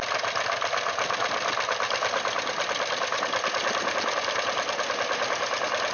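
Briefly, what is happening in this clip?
Lanz Bulldog tractors' single-cylinder two-stroke hot-bulb engines running under load while pulling ploughs, a fast steady pulsing beat.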